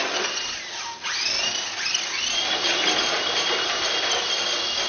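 Electric drive motor and gearbox of an Axial four-wheel-drive RC rock crawler whining as the truck drives. The pitch rises about a second in, then holds a steady high whine that cuts off suddenly near the end.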